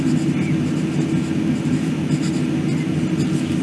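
Fine, stiff nib of a Moonman M80-series fountain pen scratching faintly across notebook paper as words are written, in short irregular strokes, over a steady low hum.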